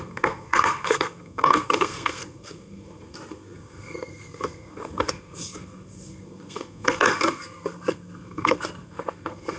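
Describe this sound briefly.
Scissors cutting through a sheet of stiff calendar paper, trimming off the spiral-bound edge in a series of irregular sharp snips.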